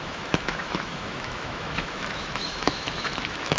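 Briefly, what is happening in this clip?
Steady rain falling, with large drops striking close by in frequent, irregular sharp taps.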